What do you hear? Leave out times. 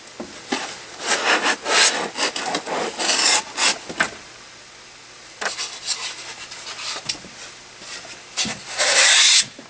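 Long cardboard box being opened and unpacked by hand: irregular scraping and rasping of cardboard and packing material.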